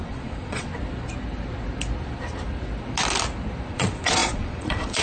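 Light clicks and short clatters of small hard sewing notions, such as pins and clips, being handled and set down on a sewing table. There are a few faint ticks early on and louder clacks from about three seconds in, the sharpest about five seconds in.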